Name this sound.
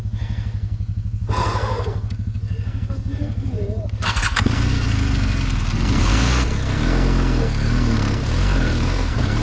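motorcycle engine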